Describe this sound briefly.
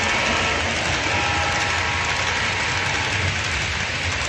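Model diesel locomotive's onboard sound.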